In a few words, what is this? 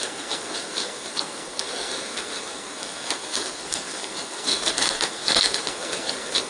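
clicks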